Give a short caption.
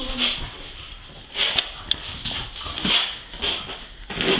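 Cocker spaniel making playful noises while rolling on his back.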